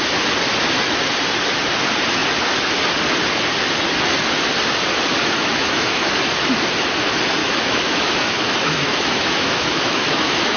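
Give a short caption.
Steady rushing of a mountain stream's water, an even hiss that holds unchanged throughout.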